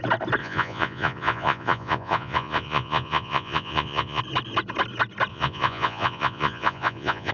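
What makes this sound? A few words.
fishing line abrasion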